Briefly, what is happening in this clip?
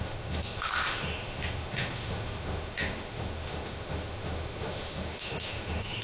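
Oil crackling and spluttering in a kadai as tempering frys with a dried red chilli.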